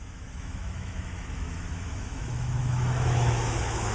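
Motor vehicle engine running, a low steady rumble with a hum that grows louder about halfway through and then eases off.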